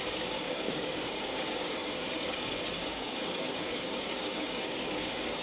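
Steady sound of rain, an even hiss that does not change or break.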